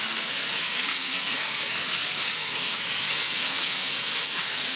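Steady, loud rushing hiss of off-road racing engines on the trail, with no single engine standing out and faint engine tones rising and falling underneath.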